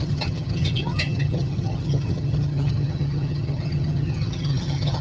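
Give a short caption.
Motorcycle engine running steadily with a low hum, heard from the pillion seat, with faint voices now and then.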